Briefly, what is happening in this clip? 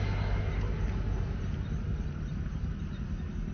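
Motor vehicle traffic.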